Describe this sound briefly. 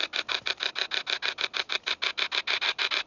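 Hack Shack spirit box sweeping through radio noise.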